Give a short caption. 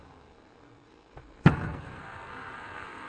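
Aerial fireworks shells bursting overhead.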